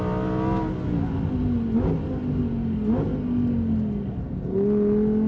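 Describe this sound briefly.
Lamborghini Huracan Tecnica's naturally aspirated V10, heard from inside the cabin on track: the engine note falls under braking with two short blips on downshifts.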